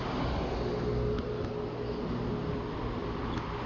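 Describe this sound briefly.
Loud, continuous road traffic noise: motor vehicle engines and tyres on the road.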